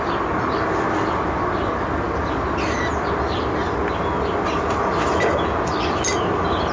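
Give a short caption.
Small birds chirping in the background over a steady outdoor hum.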